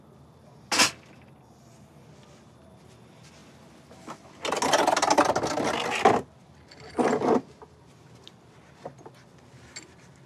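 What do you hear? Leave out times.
A tea tray with glasses of Turkish tea being set down and handled: a sharp knock.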